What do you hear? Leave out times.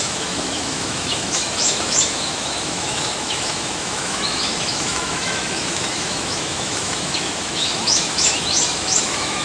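Steady background noise with scattered short, high-pitched bird chirps coming in small groups, several times.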